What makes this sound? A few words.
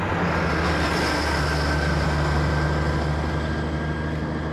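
passenger train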